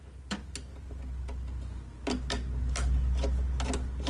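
Hose clamp on a heater's air-outlet ducting being tightened with a screwdriver, giving short, irregular ticks, two or three a second, as the screw turns. A low rumble runs underneath from about a second in.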